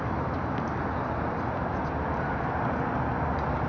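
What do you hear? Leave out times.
Steady outdoor background noise.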